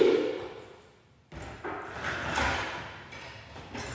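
Knocks and scrapes from a wheeled swivel office chair being moved and sat on over a tiled floor: a loud sound at the start that fades, then a sudden onset about one and a half seconds in and several separate knocks after it.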